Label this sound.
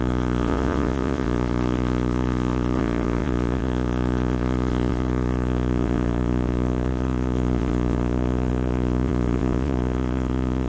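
dirt bike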